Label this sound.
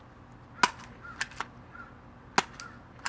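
airsoft pistol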